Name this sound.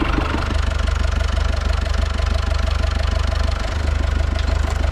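tractor engine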